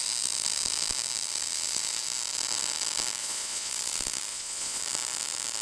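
Electric welding arc crackling steadily as a bead is laid, welding a steel high steer arm onto a Dana 60 steering knuckle.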